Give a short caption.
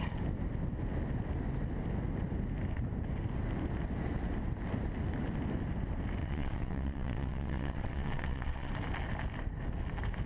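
Steady low wind rumble buffeting a bike-mounted camera's microphone while riding along a gravel track, mixed with the rolling noise of the bicycle.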